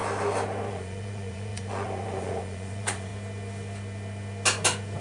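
Steady low electrical hum inside the driver's cab of a Thurbo electric multiple unit, with a few sharp clicks about one and a half, two and a half and four and a half seconds in and two brief rushes of noise near the start and about one and a half seconds in.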